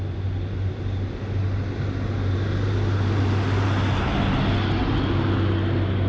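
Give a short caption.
Diesel engine of a heavy haul truck, a Volvo tractor pulling two tipper trailers as a road train, running with a steady deep drone as it approaches.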